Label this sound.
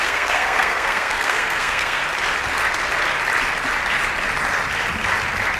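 applause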